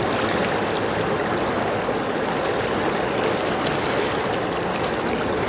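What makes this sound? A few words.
water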